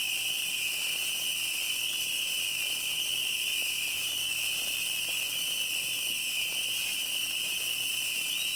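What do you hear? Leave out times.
A steady, high-pitched hiss from the dense crackling of hundreds of firework batteries going off at once, with no single bangs standing out.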